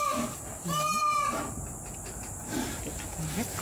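Two short, pitched animal calls, each rising and falling, about a second apart near the start, then quieter background with faint scattered sounds.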